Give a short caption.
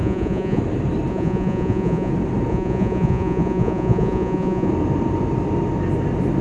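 Steady engine and airflow noise inside an airliner's passenger cabin in flight, deep and even.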